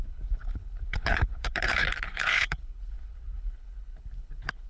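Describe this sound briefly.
Someone climbing a tree: hands, clothing and branches scraping and rubbing against rough bark, in several loud swishes with a few sharp clicks or cracks between them, over a steady low rumble on the microphone.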